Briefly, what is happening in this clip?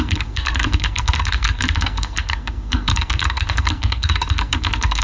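Continuous typing on a Keychron S1 low-profile mechanical keyboard with clicky Gateron Low Profile Blue switches and LSA double-shot PBT low-profile keycaps: a dense run of key clicks with a few brief pauses.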